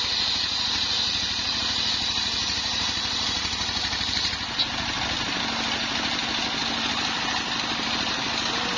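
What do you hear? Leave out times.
A single-cylinder stationary diesel engine runs steadily under load, driving a circular saw blade ripping a long waru log into beams.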